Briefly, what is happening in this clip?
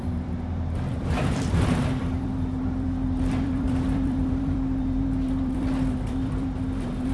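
Alexander Dennis Enviro200 single-deck bus heard from inside the saloon as it drives.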